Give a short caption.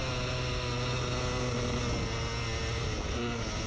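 2003 Honda CR125R's single-cylinder two-stroke engine revving up and falling back repeatedly.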